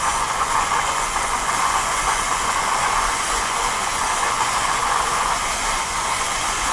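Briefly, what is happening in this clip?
Zip line trolley pulleys running along a long steel cable, a steady whirring hiss with faint ticks as riders slide in toward the landing platform.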